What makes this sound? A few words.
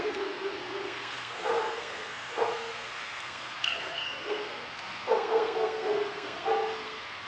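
dog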